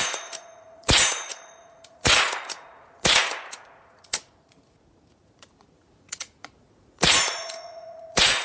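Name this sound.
rifle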